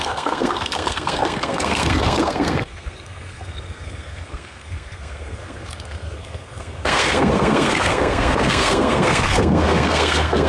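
Creek water rushing and splashing, with wind buffeting the microphone. About two and a half seconds in it drops to a softer, quieter flow for about four seconds, then the louder water and wind noise returns.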